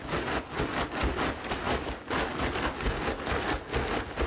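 Handling noise on a phone microphone: rough rubbing and scraping strokes, about four a second, as cloth brushes against the phone while it is moved.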